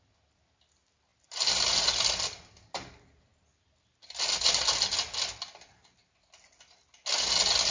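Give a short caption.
A 2-ton chain fall being worked by hand, taking up tension on the strap pulling a leaning tree.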